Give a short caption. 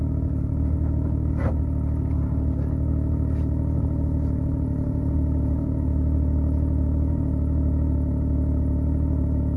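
Snowmobile engine running at a low, even speed close by.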